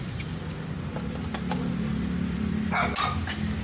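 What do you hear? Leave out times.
Irregular sharp clicks and knocks of metal parts and hand tools being handled, over a low steady hum. There are about fifteen of them, several in quick clusters.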